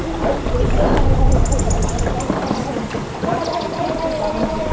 freixo de Numao, Douro river, metallic river dock
metallic dock, river, boats, birds, water, children